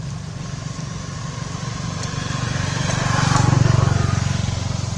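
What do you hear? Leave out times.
Road traffic: a steady engine hum.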